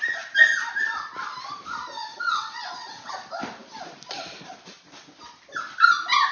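Labrador puppy whining and whimpering in a run of high-pitched cries, with a louder burst of whines near the end: a pup complaining as its weaning mother turns it away.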